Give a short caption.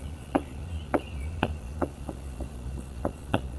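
Scattered light clicks of tap shoes being handled and shifted on a wooden tap board.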